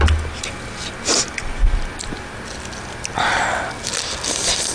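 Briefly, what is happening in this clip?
Close-miked eating sounds of a person chewing and sucking meat from steamed blue crab, with many sharp wet clicks and crackles.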